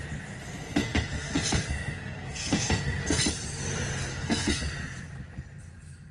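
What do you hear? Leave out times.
DD51 diesel-hydraulic locomotive, with its twin V12 diesel engines, approaching and passing close by.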